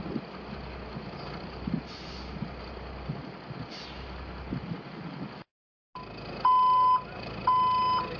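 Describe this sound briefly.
A Bell B25B articulated haul truck's six-cylinder ADE366TI turbo diesel running.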